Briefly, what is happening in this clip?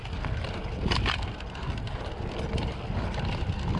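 Wind buffeting the microphone of a camera riding along on a bicycle, a steady low rumble with a few faint clicks.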